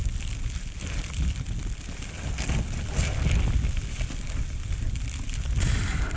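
Wind buffeting the microphone: a heavy, irregular low rumble with a light hiss, and a louder rush of hiss about five and a half seconds in.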